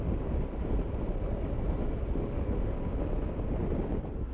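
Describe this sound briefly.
Wind rushing over the microphone of a moving motorcycle, with the low drone of the Triumph Tiger Explorer 1200's three-cylinder engine underneath.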